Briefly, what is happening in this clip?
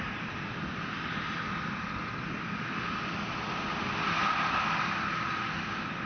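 John Deere combine harvester running while cutting wheat: a steady mechanical drone with a high whine running through it.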